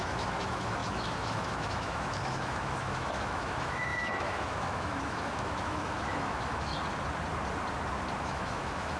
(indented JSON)
{
  "title": "Rijeka, Croatia, Natural History Museum - Natural History Museum 01",
  "date": "2013-04-01 17:05:00",
  "latitude": "45.33",
  "longitude": "14.44",
  "altitude": "35",
  "timezone": "Europe/Zagreb"
}